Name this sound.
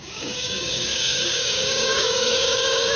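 RC toy motor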